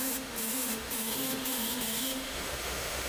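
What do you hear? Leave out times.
Automated strip-fed stamping and bending press line cycling.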